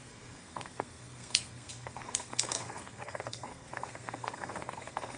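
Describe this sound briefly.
Scissors snipping through the lace of a wig cap: faint, irregular small clicks.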